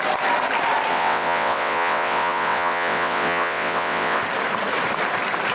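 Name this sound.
audience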